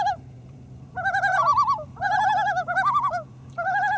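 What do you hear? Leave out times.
Common loons calling: loud, repeated wavering notes that rise and fall, in two bouts.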